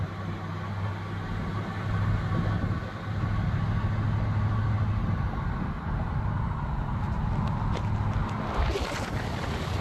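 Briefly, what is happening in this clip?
Vehicle driving along, heard from inside the cab: a steady low engine and road drone.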